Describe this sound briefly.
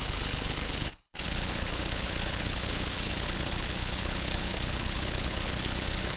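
Machine gun firing fully automatic in long continuous bursts, broken by several brief pauses.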